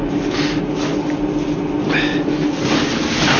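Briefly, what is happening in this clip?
A plastic carrier bag holding stones rustling as it is opened and carried, over a steady background hum.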